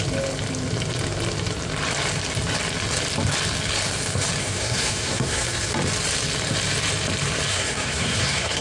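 Chicken and onions sizzling in a thickened oyster sauce in a non-stick frying pan, stirred with a wooden spatula that scrapes and taps the pan now and then.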